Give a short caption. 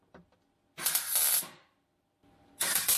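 MIG welder stitch-welding a steel repair panel into a car's rusted boot floor.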